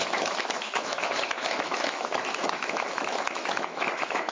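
Audience applauding: a steady mass of many hands clapping.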